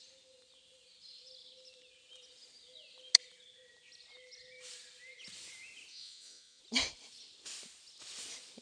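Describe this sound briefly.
Small birds chirping and twittering off and on.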